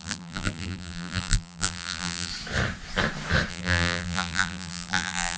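Pug puppy panting close by in quick, irregular breaths, with small clicks scattered through.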